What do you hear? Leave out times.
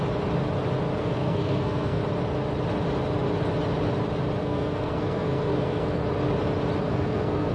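1975 Ford Bronco's freshly rebuilt engine running at a steady highway cruise, heard from inside the cab, with an even wash of road and wind noise.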